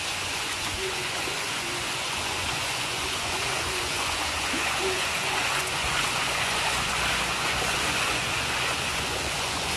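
Steady rush of running creek water, with faint short low notes repeating through the first half.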